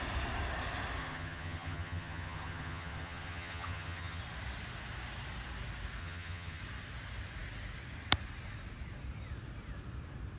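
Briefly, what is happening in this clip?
Insects chirping in a steady, even pulse.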